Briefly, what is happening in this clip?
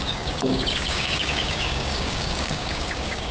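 Tomato sauce sizzling and bubbling in a cast-iron pot, with birds chirping and trilling around. A few knocks as the stuffed peppers are set into the pot.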